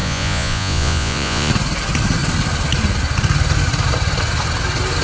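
A vehicle's engine running on the move, with two short sharp knocks, a little over one and a half and about two and a half seconds in.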